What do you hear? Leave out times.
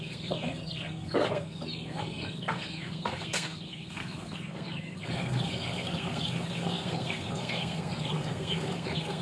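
Chickens clucking, with a steady chorus of short, high, falling peeps throughout.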